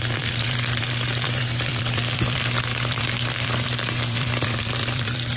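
Diced potatoes frying in oil in a skillet: a steady sizzle with dense, fine crackling.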